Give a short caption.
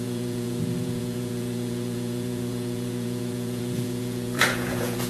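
Steady mains hum from the live electric bass signal chain, with the strings silent.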